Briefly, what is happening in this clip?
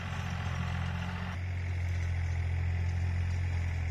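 Small farm tractor's engine running steadily while it pulls a rotary tiller through a field, with a low hum and a light rattle.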